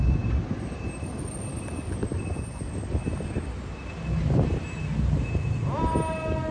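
Fire engine's diesel engine rumbling as it pulls out of the station, with a high warning beep repeating just under twice a second. Near the end its siren starts up.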